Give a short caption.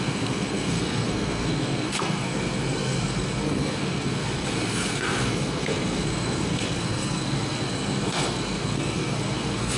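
Steady mechanical running noise of bakery machinery with a thin high whine, broken by about six sharp knocks and clinks from the baker's rolling pin and metal paddle against the table and the oven plate.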